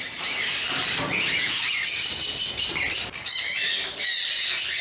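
A flock of small parrots, sun conures among them, squawking and chattering at once: many harsh, high calls overlapping.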